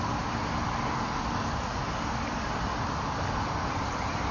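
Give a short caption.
Steady outdoor background noise, mostly a low rumble with a fainter hiss above it.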